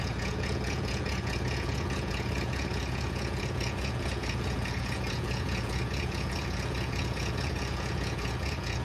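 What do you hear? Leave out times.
Tractor's diesel engine running steadily under load, driving a crop cutter machine that is being fed bundles of dry harvested crop. One continuous loud mechanical drone that does not change.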